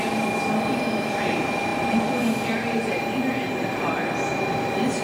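Shinkansen bullet train rolling along a station platform: a steady rumble of wheels on rail with a thin electric whine held over it.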